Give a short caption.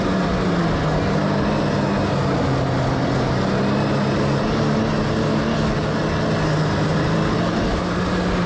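1979 Scorpion Whip TKX snowmobile's Cuyuna two-stroke engine running under way on a trail, heard from the driver's seat and played back at one and a half times speed.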